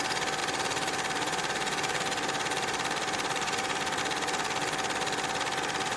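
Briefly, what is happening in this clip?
Cine film projector running: an even mechanical whirr with a constant tone.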